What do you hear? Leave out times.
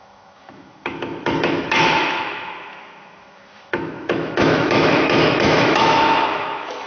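Hammer blows on a screwdriver set in a rusted brake-disc retaining screw, to break it loose. The steel brake disc rings after each blow. The blows come in groups.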